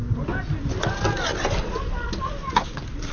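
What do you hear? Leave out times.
Scattered voices and short murmurs of a family eating together, with occasional sharp clicks and clinks of plates, bowls and spoons.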